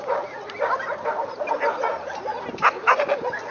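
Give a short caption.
Dogs barking in repeated short barks.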